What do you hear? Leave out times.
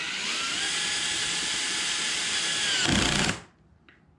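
Cordless drill with a socket extension driving the transom-wheel bracket bolts.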